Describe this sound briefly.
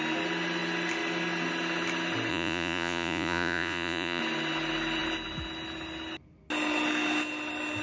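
Electric hand mixer beating a chilled cream and condensed milk mixture in a bowl.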